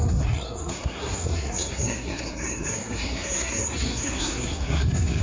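Small birds giving many short, high chirps, several a second, over footsteps in dry fallen leaves, heavier near the start and again near the end.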